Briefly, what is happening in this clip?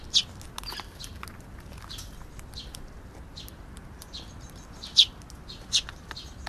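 Eurasian tree sparrow chirps.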